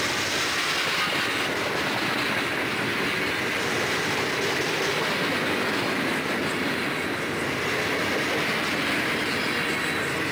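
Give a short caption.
CSX diesel freight locomotive's air horn sounding one long blast, two short ones.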